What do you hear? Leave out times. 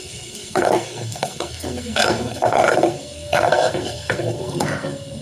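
Steel ladle stirring rasam in a clay pot.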